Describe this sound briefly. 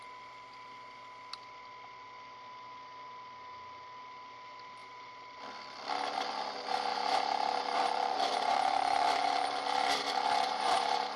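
Benchtop milling machine with an end mill partially cutting away a metal part held in a vise.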